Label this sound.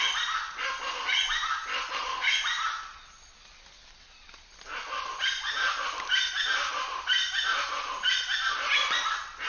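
animal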